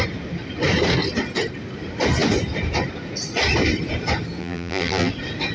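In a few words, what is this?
train wheels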